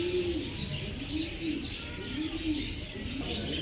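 Caged doves cooing, a low rising-and-falling coo repeated roughly once a second, with small birds chirping in the background.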